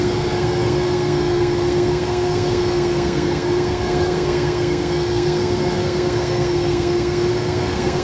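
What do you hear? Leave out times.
PVC panel extrusion line machinery running.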